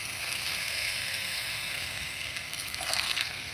hydrophone recording on Burgaz ada, Istanbul
trying a self made hydrophone on a visit to Burgaz Island
Gezinti Yolu Cd, Burgazada, Turkey, 22 February 2010